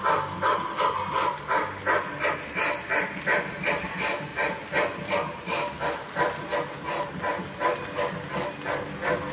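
Model steam locomotive's sound unit chuffing in a steady, even rhythm, with the low rumble of the train's wheels running on the track.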